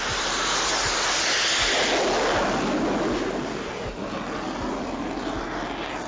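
T-45 Goshawk's Rolls-Royce Adour turbofan at full power during a carrier catapult launch: a roar that builds to its loudest about one and a half seconds in, then slowly fades as the jet flies off.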